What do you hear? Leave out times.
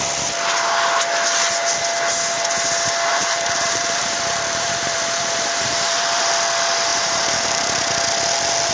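XPOWER electric air blower running steadily with a constant whine over a rush of air, its nozzle held against the drone's brushless motors to blow out the water after washing. The airflow sound shifts a few times as the nozzle is moved between motors.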